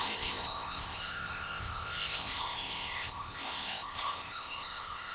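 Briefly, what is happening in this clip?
Small cordless rotary tool running against the hem of denim jeans to fray and distress it, its high motor whine repeatedly dipping in pitch as the bit bites into the fabric and rising again as it is eased off.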